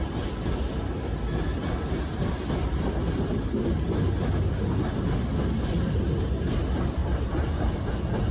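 Hankyu 1000-series electric commuter train pulling out of the station and passing close by, a steady low rumble of wheels on rail with light clicking over the rail joints.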